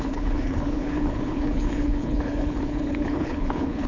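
Mountain bike rolling steadily along a gravel fire road: a constant hum from the tyres on the gravel, with wind rumbling on the microphone.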